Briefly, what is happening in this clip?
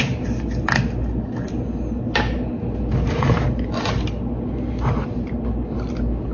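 Scattered sharp clicks and taps of kitchen things being handled, a plastic milk jug among them, as milk is got ready for measuring.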